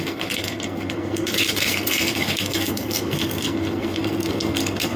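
Plastic wrapper of a compound chocolate slab being torn open and crinkled: a run of irregular crackles and ticks, with a sharper snap about five seconds in.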